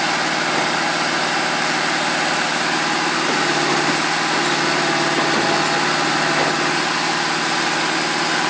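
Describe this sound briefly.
Diesel engine idling steadily.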